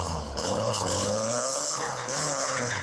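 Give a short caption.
Car engines revving up and down through tight turns on cobblestones.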